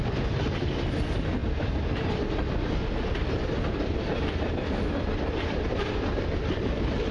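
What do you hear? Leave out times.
Freight cars of a long mixed freight train rolling past: a steady rumble with the clatter of steel wheels on the rails, unchanging throughout.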